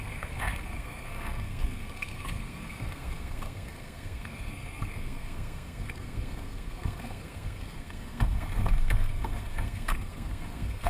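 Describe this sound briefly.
Water gurgling and splashing along the hull of a Hobie Adventure Island trimaran kayak moving slowly through calm water, over a steady low rumble with scattered small knocks.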